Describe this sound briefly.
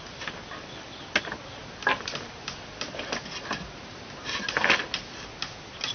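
Light, irregular knocks and clicks of bamboo parts being handled and fitted together on a small bamboo water wheel.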